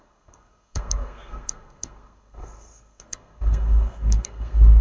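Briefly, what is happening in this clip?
Scattered light clicks while walking.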